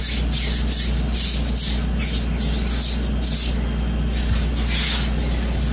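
Hands kneading sourdough English muffin dough on a floured countertop: soft, repeated rubbing and scuffing strokes, about two a second, over a low steady hum.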